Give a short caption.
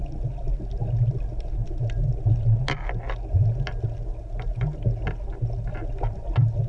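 Underwater sound heard through a camera housing: a steady low rumble of moving water, with many scattered sharp clicks and crackles.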